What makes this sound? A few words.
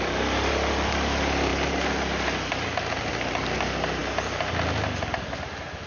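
motor scooter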